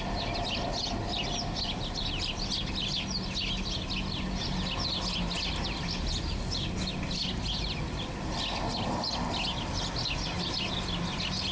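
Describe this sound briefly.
A flock of sparrows chirping continuously, many short overlapping chirps from several birds at once, with no pauses.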